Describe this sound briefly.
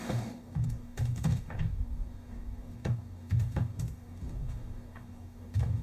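Computer keyboard keystrokes: a dozen or so sharp, irregularly spaced key clicks as a short command is typed, over a faint steady hum.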